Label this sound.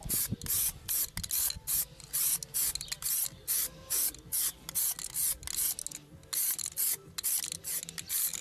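spray can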